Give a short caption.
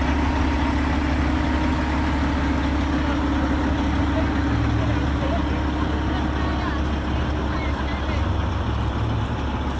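Parade vehicles driving slowly past.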